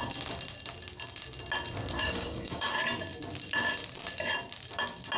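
Ghee melting in hot oil in a nonstick pan, sizzling, with a spatula stirring and scraping across the pan bottom in repeated strokes.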